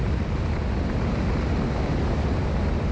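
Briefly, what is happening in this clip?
Cessna 172 in cruise flight: the steady drone of its piston engine and propeller under a loud, even rush of airflow over the wing-mounted camera.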